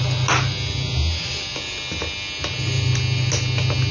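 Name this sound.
spoon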